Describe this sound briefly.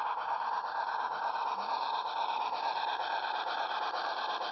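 Model C&O K-2 2-8-2 steam locomotive and its freight cars rolling past on model track, a steady running noise of wheels on rail and motor.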